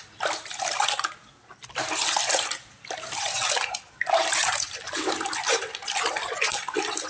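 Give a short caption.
Hands squeezing and swishing clay in a bucket of muddy water: irregular splashing and squelching that comes in bursts with short pauses.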